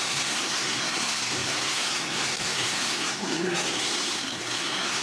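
Press-room background murmur with scattered camera shutter clicks; one sharp click about two seconds in.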